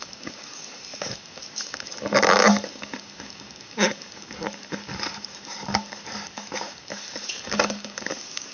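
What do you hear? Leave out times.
Handling noise from a phone being carried and moved about: scattered taps, rubs and knocks against its microphone.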